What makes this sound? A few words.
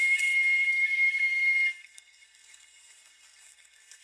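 drone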